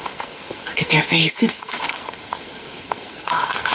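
Mostly near silence, with a brief soft whisper about a second in, then a click and a rustle of picture-book pages being handled near the end.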